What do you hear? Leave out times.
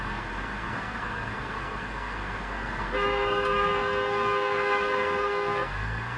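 Car horn held in two long blasts.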